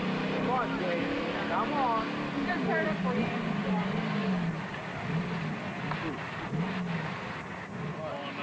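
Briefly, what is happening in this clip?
Lifted GMC pickup's engine revving hard as it drives through a mud pit, its pitch rising and falling again and again.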